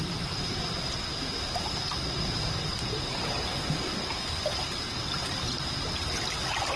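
Small waves lapping gently at the harbour edge over a steady low rumble, with a faint steady high whine throughout and one sharp tick about three and a half seconds in.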